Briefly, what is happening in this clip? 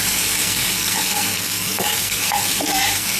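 Chopped onions and capsicum sizzling in olive oil in a stainless steel pan, with a steady hiss.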